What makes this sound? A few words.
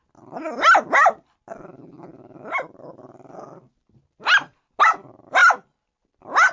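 dog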